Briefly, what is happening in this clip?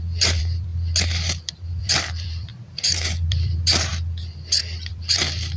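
A metal striker scraped again and again along a fire-starting rod, throwing sparks onto tinder.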